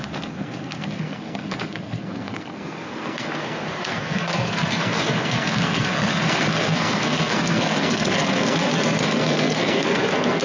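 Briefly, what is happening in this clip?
Model train running on the layout.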